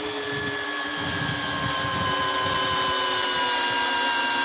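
Two 12V cordless screwdrivers, a Makita and a Hilti, running together on low speed while driving long screws into a log. Their steady motor whine slowly falls in pitch as the screws go in.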